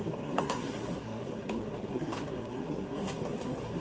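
Steady background room hiss with a few faint, light ticks and rustles of stiff paper model pieces being held and pressed together.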